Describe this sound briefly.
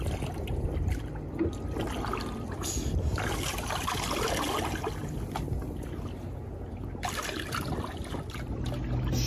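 Water splashing and lapping as a seal swims at the surface close beside a sailboat's stern, with scattered small splashes.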